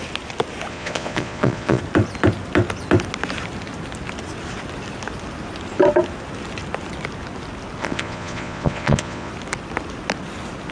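Hatchet knocking on pine poles, driving a pole into a log workbench frame: a quick run of about eight knocks, a double knock with a short ring about halfway through, then a few more single knocks.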